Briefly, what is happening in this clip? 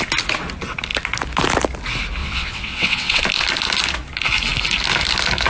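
Dry kibble clicking and rattling in a plastic bowl as a cat paws at it and eats: a dense run of small clicks.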